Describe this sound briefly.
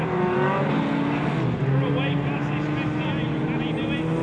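Several hot rod race cars lapping a shale oval together, their engines revving up and falling back in overlapping pitches as they accelerate and lift through the bends.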